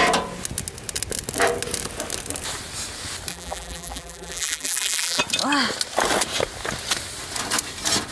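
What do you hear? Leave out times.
Clinks and knocks of firewood and stainless steel being handled around a small camp fire box, over the light crackle of a freshly lit wood fire.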